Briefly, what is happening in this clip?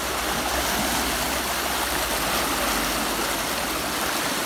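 Muddy floodwater from a cloudburst rushing fast over grass and around tree trunks, a steady rushing, splashing flow. The runoff is overflowing its channel and still rising.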